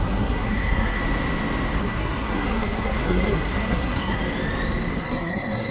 Zürich West, Schweiz - Bahnhof Hardbrücke, Gleis 2
Bahnhof Hardbrücke, Zürich, Gleis 2